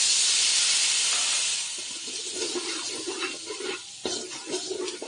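Water poured into a hot pan of fried spice paste, with a loud rush and hiss for about the first two seconds. Then the paste sizzles and bubbles while a slotted metal spoon stirs and scrapes it around the pan.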